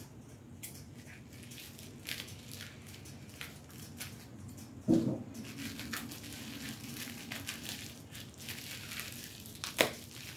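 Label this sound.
packaging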